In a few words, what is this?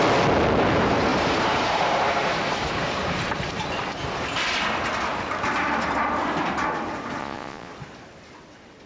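building demolition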